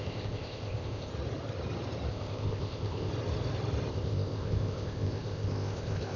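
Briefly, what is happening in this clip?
Vehicle engines in street traffic.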